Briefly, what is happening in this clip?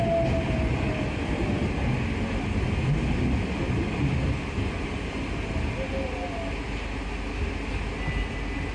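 Rubber-tyred New Shuttle automated guideway train heard from inside, rumbling as it slows to a stop.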